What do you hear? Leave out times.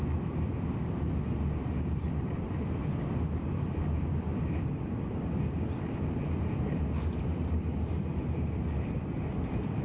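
Cabin noise inside an N700 series Shinkansen at high speed: a steady low rumble from the running gear and the air rushing past, with faint light clicks now and then.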